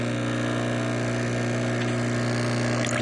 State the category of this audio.
Sound effects > Other mechanisms, engines, machines